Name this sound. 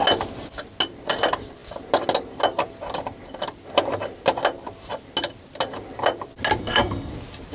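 metal parts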